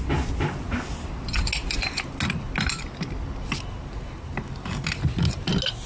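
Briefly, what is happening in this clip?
Pipe wrench on a galvanized steel pipe union, the union nut being worked loose: a run of irregular sharp metallic clicks and clanks as the wrench jaws bite, slip and are reset.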